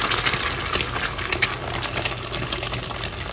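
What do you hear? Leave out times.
Eggs frying in hot oil in a stainless steel frying pan: a steady crackling sizzle.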